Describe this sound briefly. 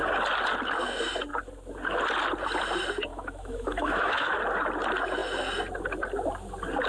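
Scuba diver breathing through a regulator underwater.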